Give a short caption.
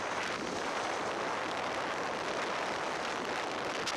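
Wind rushing over the microphone of a camera on a moving motorcycle, with the bike's engine running underneath.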